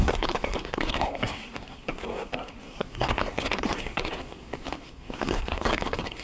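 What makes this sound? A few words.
footsteps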